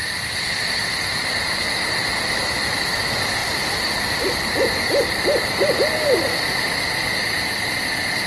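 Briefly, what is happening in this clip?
Night crickets trilling steadily on two high, even tones.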